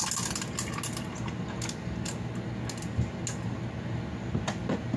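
Still-warm tea poured from a plastic gallon pitcher over ice cubes in a glass: the ice clicks and cracks in irregular sharp ticks, with a short pouring splash right at the start and the loudest cracks near the end.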